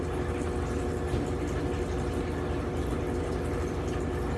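Aquarium water filter running steadily: a low hum with a few faint steady tones and a trickle of water.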